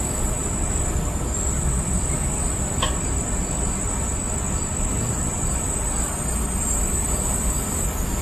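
Crickets trilling steadily in one high, unbroken tone, over low background noise.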